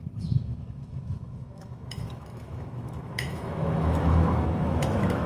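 Metal fork and spoon clinking and scraping on a ceramic dinner plate while food is picked up, a few sharp clinks spaced out, over background noise that gets louder about three and a half seconds in.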